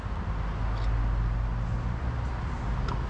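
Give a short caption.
Sharp metallic clicks and knocks, a handful scattered through, as a new clutch assembly is worked by hand onto the transmission input shaft and seated. A steady low hum runs underneath.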